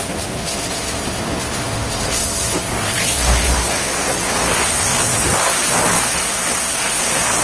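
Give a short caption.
Pressure washer spraying: a steady hiss of the high-pressure water jet, with the machine running underneath.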